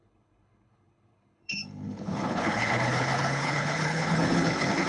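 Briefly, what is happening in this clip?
Electric countertop blender.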